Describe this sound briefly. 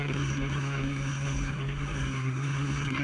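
Two-stroke Yamaha KT100 kart engines running in a pack, heard from on board one kart.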